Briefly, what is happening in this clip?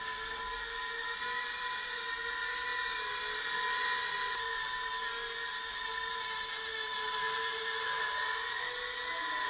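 Eachine Turbine QX70 micro quadcopter in flight: a steady high-pitched whine from its small brushed motors and ducted propellers, wavering up and down as the throttle changes.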